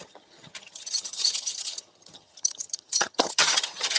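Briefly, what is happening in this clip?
Metal logging chain rattling and clinking as it is handled at a log, in three bursts of jangling with sharp clicks of links and hooks.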